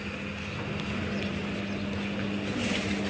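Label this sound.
vehicle engine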